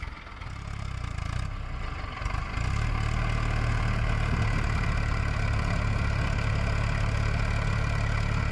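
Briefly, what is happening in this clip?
Mahindra tractor's diesel engine idling with an even low pulse.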